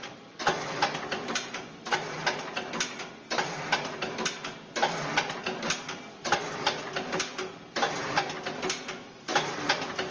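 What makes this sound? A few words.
machine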